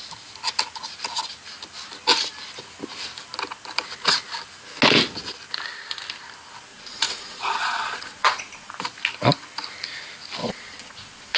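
Hand-stitching leather: needles pushed through stitch holes and thread drawn through, heard as scattered faint clicks and creaks, with a longer rasp a little past seven seconds in.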